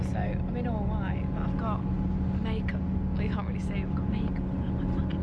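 Women talking over the steady low rumble and hum of a moving passenger train, heard from inside the carriage.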